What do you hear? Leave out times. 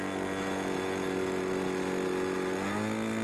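O.S. 50SX two-stroke glow engine of a model aircraft on a ground run-up before flight.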